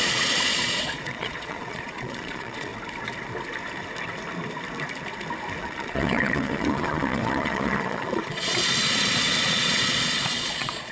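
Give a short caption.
A scuba diver breathing underwater through a regulator.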